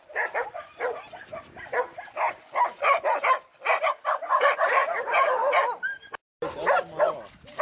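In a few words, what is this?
dogs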